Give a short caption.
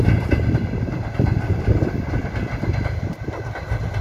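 Passenger coaches rolling past, their wheels clicking repeatedly over rail joints over a steady rumble.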